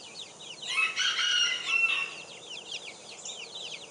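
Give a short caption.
Silkie chicks peeping: a steady run of short, high, falling peeps.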